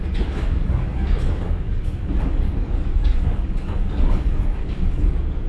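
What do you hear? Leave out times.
Cabin running sound of a JR West KiHa 47 diesel railcar with a Komatsu engine and KTF3335A transmission: a steady low rumble of engine and wheels on rail, with scattered clicks and knocks from the track, at about 47 km/h.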